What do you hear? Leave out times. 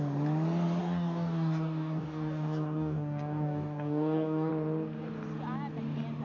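Engines of cars lapping a race track, their revs rising and dipping through shifts and corners.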